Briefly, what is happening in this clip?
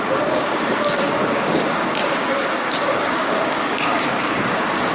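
HŽ series 2041 diesel shunting locomotive running as it approaches slowly: a steady engine sound with a faint wavering whine, and scattered light clicks.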